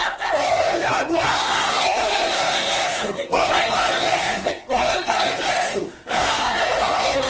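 A man and a woman praying aloud at the same time, loud and fervent, with three brief breaks for breath.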